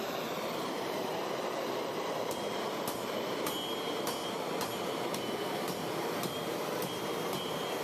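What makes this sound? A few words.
hammer on anvil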